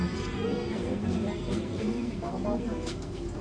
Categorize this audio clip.
Soundscapes > Urban